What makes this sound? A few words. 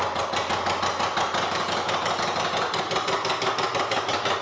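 motorcycle engine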